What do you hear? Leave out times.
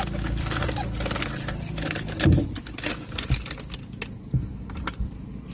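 A rhesus macaque's hands and feet tapping and scrabbling on a car's windscreen and bonnet, heard from inside the car.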